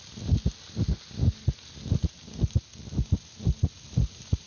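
Brush fire burning in low scrub: irregular low pops and thuds, about four a second, over a steady hiss.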